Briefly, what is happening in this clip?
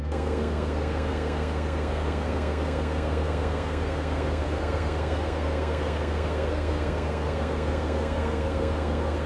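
Bus engine droning with road and wind noise inside the cabin while cruising on a highway, a steady low hum throughout.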